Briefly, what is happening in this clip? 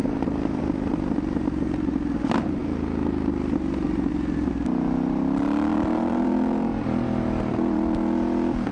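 A 2022 Yamaha Ténéré 700's 689 cc parallel-twin engine, through a Dominator GP1 exhaust, revving up and dropping back again and again while riding, with several short sharp cracks along the way.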